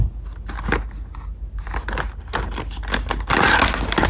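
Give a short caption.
Hands tearing open and crinkling a clear plastic wrapper off a bar of soap. The wrapper crackles in loud bouts.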